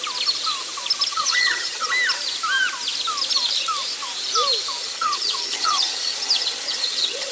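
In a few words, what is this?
birds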